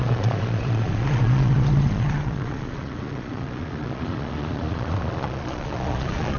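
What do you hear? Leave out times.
A 4x4 driving off-road.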